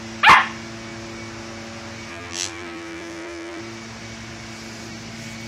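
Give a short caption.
Pembroke Welsh Corgis barking as they play-wrestle.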